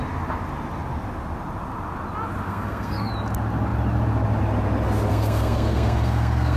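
Low rumble of road traffic, swelling as a vehicle draws nearer, with a few short, high, downward bird chirps over it.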